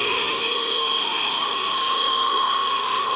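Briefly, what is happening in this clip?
The 7 hp rotary tiller's (power weeder's) engine running steadily.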